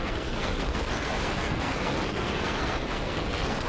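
Loud, steady wind rushing over the microphone of a front-row rider on the VelociCoaster roller coaster as the train runs at full speed.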